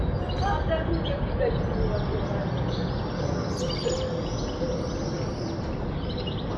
вулиця Трудова, Костянтинівка, Донецька область, Украина - Майское утро
Утро в спальном районе: голоса ранних прохожих, щебет птиц и звуки автомобилей